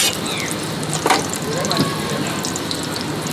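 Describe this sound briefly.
Parathas frying in oil on a flat griddle, sizzling steadily.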